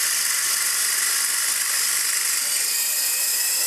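Small dual-rotor RC toy helicopter's electric motors and rotor blades whirring steadily as it spins up for liftoff, carrying no payload. A thin whine comes through on top about three seconds in.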